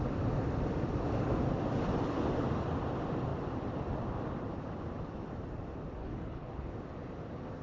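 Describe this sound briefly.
Sea surf breaking and foaming among shoreline boulders.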